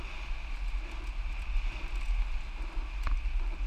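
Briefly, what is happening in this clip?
Mountain bike descending a dirt trail at speed: wind rushing over the camera microphone and tyres rolling over the ground.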